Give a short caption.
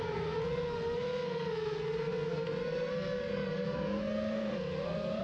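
FPV quadcopter's electric motors and propellers whining.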